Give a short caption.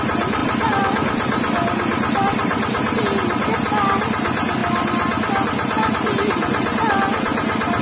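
Kuliglig, a Filipino hand-tractor cart, its engine running steadily with an even, rapid chug that does not let up.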